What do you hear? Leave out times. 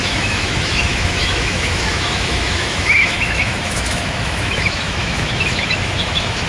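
Outdoor park ambience.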